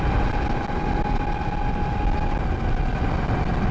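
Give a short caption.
Stock Tuttio e-bike motor driven by a Far Driver controller, whining steadily at high speed under heavy load, pushed to about double its rated continuous power.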